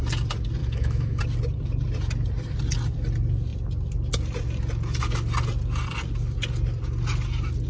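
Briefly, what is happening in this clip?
Steady low hum of a car idling, heard from inside the cabin.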